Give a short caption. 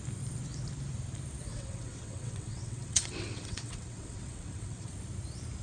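Outdoor forest ambience: a steady high-pitched insect drone over a low rumble, broken by about ten scattered sharp clicks and snaps as hands work among twigs and shallow muddy water.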